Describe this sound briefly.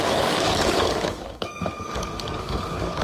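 Battery-powered LEGO City passenger train rattling along plastic LEGO track.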